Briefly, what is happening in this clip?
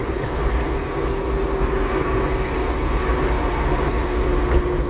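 A car driving steadily on a city street: a constant low engine and tyre rumble with a faint hum that drifts slowly lower in pitch.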